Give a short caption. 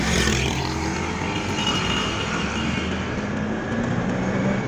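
Car driving through city traffic, heard from inside the car: a steady engine and road hum.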